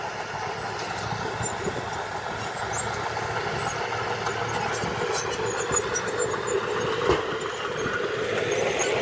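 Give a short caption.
Diesel engines of a tipping dump truck and a Komatsu crawler bulldozer running, with rock and soil sliding out of the truck bed.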